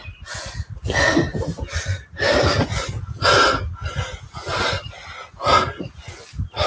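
A man breathing hard and fast through a workout, short sharp breaths about twice a second: he is winded from the exertion.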